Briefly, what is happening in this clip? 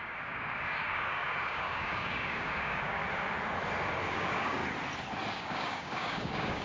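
High Speed Train (InterCity 125) with Class 43 diesel power cars passing through at speed. It swells from a rising engine-and-rail rush to a loud pass.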